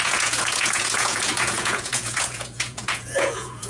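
Small audience applauding by hand, a dense patter of claps that thins out and dies away about three seconds in, ending in a few scattered last claps.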